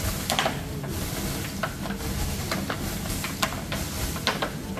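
Water squirted from a plastic bottle with a holed cap onto the hot walls of a tandoor, sizzling and hissing into steam, with irregular sharp crackles over a steady low rumble.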